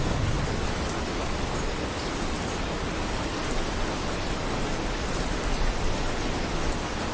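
Heavy rain falling steadily: an even, dense hiss of drops with occasional sharper single drop hits.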